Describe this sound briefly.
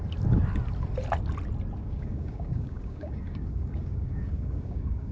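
Water lapping and sloshing against breakwater rocks under a steady low wind rumble on the microphone, with a few faint ticks.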